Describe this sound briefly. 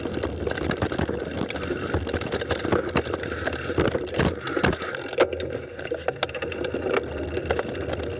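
Mountain bike running down a dirt singletrack: a constant rumble of tyres over dirt and roots, with frequent sharp knocks and rattles from the bike over bumps.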